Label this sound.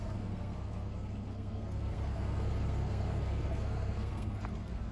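diesel truck engine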